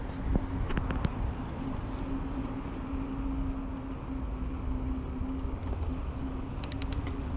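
Mountain bike wheels rolling over smooth concrete, a steady tyre hum with road noise. A few sharp clicks about half a second in and again near the end.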